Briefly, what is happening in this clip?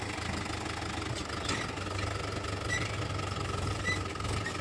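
Swaraj 843 XM tractor's three-cylinder diesel engine running, heard from the driver's seat.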